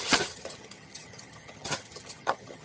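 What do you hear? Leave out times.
Things being handled and moved about.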